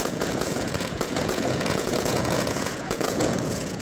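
Fireworks and firecrackers going off: a rapid, irregular run of sharp bangs, with several bunched close together about three seconds in.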